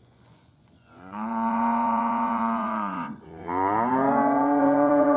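Beef cattle mooing: a long moo beginning about half a second in and dropping away at its end, then a second, higher moo that rises and carries on. The farmer reads the calls as the herd wanting range cubes ("cake") rather than the unrolled hay.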